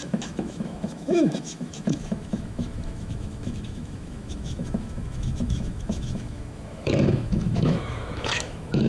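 A boning knife scratching and cutting at the rough, sandpaper-like skin of a dogfish shark as it is worked under the skin behind the gills. Small scratches and handling noise run throughout, with two louder scrapes near the end.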